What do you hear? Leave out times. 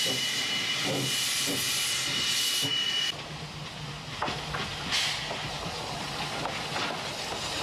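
Two-foot gauge steam locomotive venting steam with a loud hiss and a thin steady high tone, a few low beats underneath.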